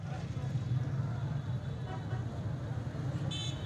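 Crowded market street: motorcycle and auto-rickshaw engines running, with a steady low drone under a hubbub of many voices. A short high-pitched horn toot sounds near the end.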